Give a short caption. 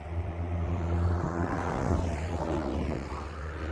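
Traffic passing on a road bridge, three vehicles swelling up and fading away one after another, over a steady rumble of wind on the microphone.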